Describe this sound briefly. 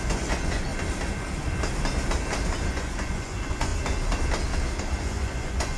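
Canadian National freight train's hopper cars rolling steadily past: a continuous low rumble of steel wheels on rail, with clicking over the rail joints.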